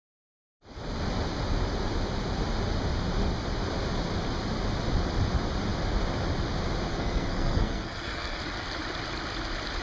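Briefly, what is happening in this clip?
Warren Creek rushing and splashing over mossy rocks in small cascades.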